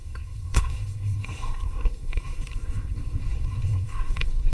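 Paintball game sounds: one loud, sharp crack about a second in, with a few fainter pops through the rest. Under them runs a steady low rumble of wind and handling noise on the gun-mounted action camera's microphone.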